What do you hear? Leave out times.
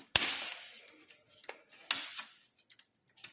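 Thin screwdriver prodding and prying at the plastic drum lock inside an HP Laser Tank printer, making irregular plastic clicks, taps and short scrapes.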